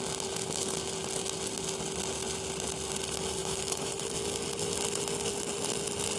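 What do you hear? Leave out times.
Stick-welding arc crackling and sizzling steadily as a coated electrode rod burns a bead onto a steel wear plate, with a steady hum underneath.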